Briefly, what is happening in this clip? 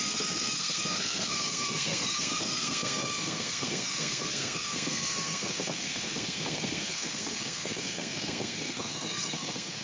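Electric angle grinder with a sanding disc sanding a wooden turning as it spins on a lathe: a steady high motor whine over a sanding hiss. The pitch wavers as the disc bears on the wood.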